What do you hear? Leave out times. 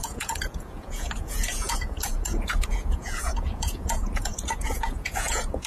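Wooden chopsticks clicking and scraping against a ceramic bowl as the last of the food is shovelled from the tipped bowl into the mouth, with close-up eating sounds. The clicks are many and irregular.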